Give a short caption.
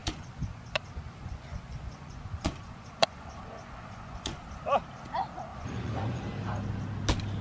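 A baseball repeatedly smacking into leather gloves and hitting a pitch-back rebounder net, as sharp pops at irregular intervals.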